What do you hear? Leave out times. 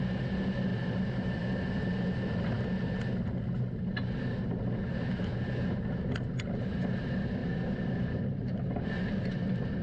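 A motor vehicle running at a steady, unchanging engine speed.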